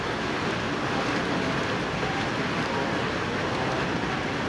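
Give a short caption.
Light rain falling with a steady, even hiss of drops.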